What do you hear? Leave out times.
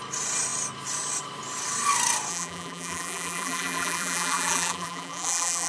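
Hand-held turning tool cutting a spinning wooden blank on a wood lathe: a continuous scraping hiss of shavings being peeled off, with several brief breaks and changes as the tool is lifted and moved along the rest. A steady whine from the running lathe sits underneath.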